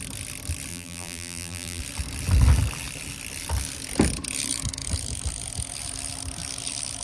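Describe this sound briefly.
Boat motor running steadily.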